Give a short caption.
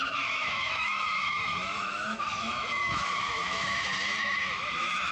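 A car engine revving up and falling back again and again while its tyres squeal in long drawn-out tones as it slides through a gymkhana cone course.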